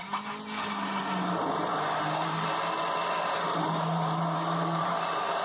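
Breville hand blender running in its beaker, puréeing tinned chopped tomatoes. It starts a moment in, its pitch drops slightly about a second in, then it runs steadily.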